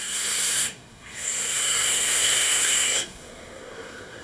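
A person vaping: a short breathy hiss as she draws on the e-cigarette, a brief pause, then a longer, steady hiss of about two seconds as she exhales a large cloud of vapour.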